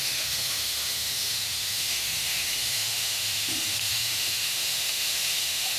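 Snakehead fish steaks sizzling in hot soybean oil and pounded kroeung spice paste in an aluminium pot, a steady hiss that cuts off suddenly near the end.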